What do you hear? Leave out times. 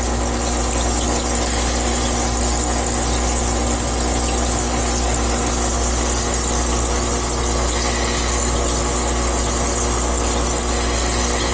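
Aquarium equipment humming steadily, with water bubbling from an air-driven LED bubble wand in the tank.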